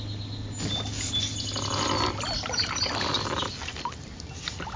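Water pouring and trickling off a kayak paddle during a stroke, for about three seconds from a second in. Birds chirp faintly in the background.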